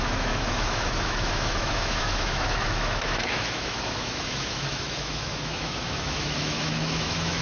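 Steady hiss of rain over a low rumble. About three seconds in a brief sharp sound cuts across, and the rumble stops soon after.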